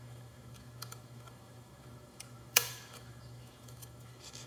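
A few faint clicks and one sharper click about three seconds in, from small plastic calculator parts being worked by hand, over a faint steady hum.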